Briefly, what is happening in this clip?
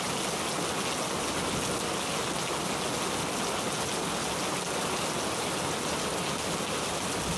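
Steady rain falling, an even hiss with the odd louder drop.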